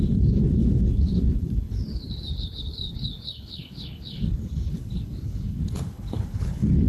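Low rumble of distant thunder, swelling at the start and again near the end. About one and a half seconds in, a bird gives a quick trill of about ten notes falling in pitch.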